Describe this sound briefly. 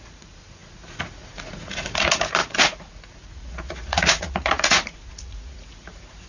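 Paper shopping bag crinkling and rustling as a cat pokes its head about inside it, in irregular bouts of crackly rustles with short pauses between.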